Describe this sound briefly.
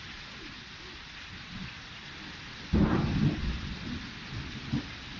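Torrential rain hissing steadily.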